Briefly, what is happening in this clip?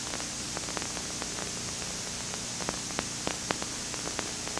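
Steady hiss with a faint low hum and scattered small clicks: the background noise of a videotape transfer of security-camera footage that carries no sound of its own.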